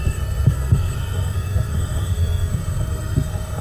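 Steady low background rumble with no speech, broken by a few soft low thumps about a second in and again near the end.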